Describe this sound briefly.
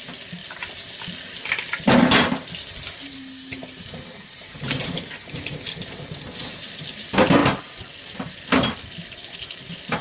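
Kitchen tap running steadily into a stainless steel sink during hand dish-washing, with scattered clinks and knocks of dishes and utensils against each other and the sink.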